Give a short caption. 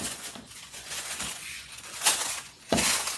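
Thin paper sewing pattern pieces rustling and crinkling as they are handled, folded and unfolded.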